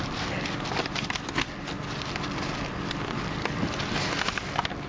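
Bubble-wrap packing crinkling and crackling in quick, irregular clicks as wrapped bike parts are handled inside a cardboard shipping box.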